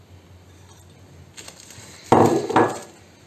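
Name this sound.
plastic packaging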